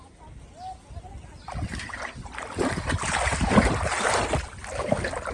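Shallow muddy water splashing and sloshing as someone wades and churns it with their hands while groping for a fish. It starts about one and a half seconds in and is loudest near the middle.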